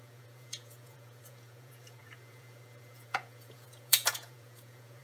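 Small plastic clicks from handling a micropipette and microcentrifuge tubes in a plastic rack: a faint one near the start, a sharper one past the middle and a louder quick pair soon after, over a steady low hum.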